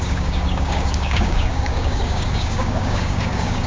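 Chickens clucking faintly, in short scattered calls over a low steady rumble.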